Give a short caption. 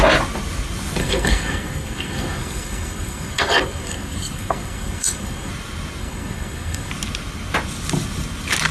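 Plastic courier satchel rustling and crinkling as it is handled and opened on a desk, with scattered clicks and knocks.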